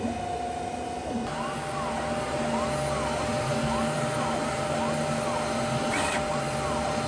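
QIDI Tech Q1 Pro 3D printer running a print: a steady fan whir with constant hums under it. From about one and a half seconds in, the stepper motors whine in repeated rising-and-falling pitches, roughly one sweep a second, as the print head traces the round part.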